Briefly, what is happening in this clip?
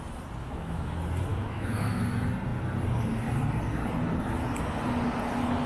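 Street traffic: a motor vehicle's engine running close by.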